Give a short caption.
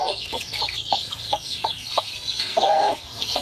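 Many newly hatched chicks peeping rapidly and without pause, a dense high-pitched chorus.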